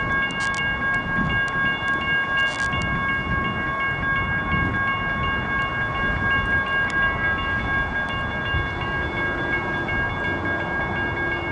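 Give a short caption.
Railroad crossing bell ringing continuously with a steady rhythmic clang, over a low rumble. The crossing stays activated for a light rail train that is turning around rather than crossing.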